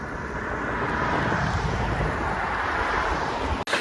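Wind rushing over the camera microphone while riding a road bike outdoors: a steady rush that swells over the first second, holds, and cuts off abruptly near the end.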